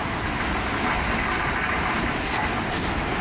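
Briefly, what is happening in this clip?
Vintage type UV tram running on street track.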